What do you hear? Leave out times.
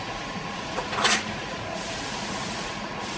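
Small plastic handling noises as a servo and its lead are worked into a 3D-printed PLA fuselage.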